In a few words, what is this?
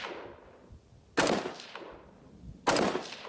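rifle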